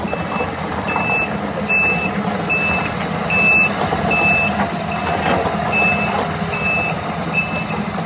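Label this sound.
excavator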